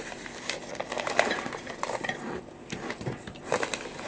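Close-up chewing of a baked cornstarch chunk, with irregular crunchy clicks and crackles, while more of the starch brick crumbles in the fingers.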